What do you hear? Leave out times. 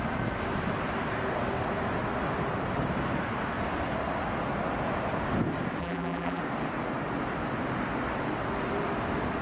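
Airbus A330-300 airliner landing and rolling out on the runway, its Rolls-Royce Trent 700 jet engines running as a steady, even noise with no letting-up.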